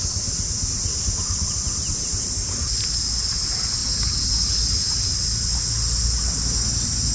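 Steady high-pitched chorus of insects, with a low wind rumble on the microphone.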